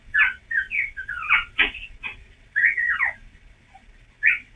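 Very young puppies squeaking: a quick run of short, high-pitched squeaks, many sliding down in pitch. The squeaks break off for about a second near the end, then one last squeak comes.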